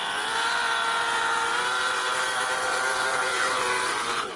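Toyan FS-L200 two-cylinder four-stroke nitro engine in an RC crawler running flat out, a loud, high, steady buzzing note after a short rise in revs at the start. Near the end its pitch drops and it fades quickly as the car goes past.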